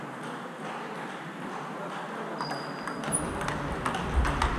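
Table tennis balls clicking off bats and tables during play. A rally at the near table sets in about three seconds in, and from there the hits come louder and more often.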